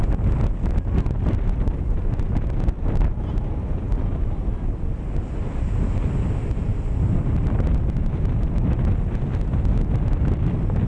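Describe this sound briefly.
Wind buffeting the microphone: a loud, steady low rumble broken by irregular crackles.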